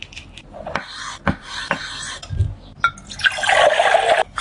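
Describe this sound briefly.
Drink-making sounds: liquid poured in short runs again and again, with clicks and knocks of cups and utensils.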